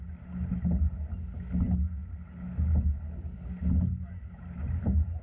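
Single rowing scull under way, rowed at about 28 strokes a minute: water rushing along the hull and oar blades, with a rhythmic surge and clicking knocks a little more than once a second from the blades and oarlocks at each stroke, over a low rumble of wind on the boat-mounted microphone.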